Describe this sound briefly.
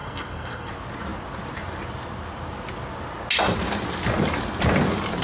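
Small machined steel parts clicking and clinking as they are handled and fitted together by hand.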